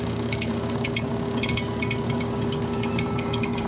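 NAVAC cordless 18 V battery vacuum pump running steadily with a hum, with fast irregular light clicks over it, pulling a vacuum on a refrigeration system after a leak repair.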